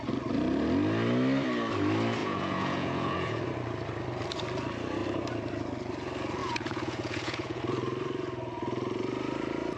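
Kawasaki KLX dirt bike's big-bore single-cylinder four-stroke engine being ridden: it revs up and back down early on, then runs steadily under throttle. A few sharp knocks come through the middle.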